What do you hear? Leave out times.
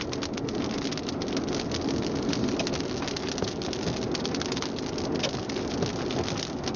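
Rain hitting a car's windshield, heard inside the cabin while driving: many sharp ticks of drops on the glass over a steady hum of road and engine noise.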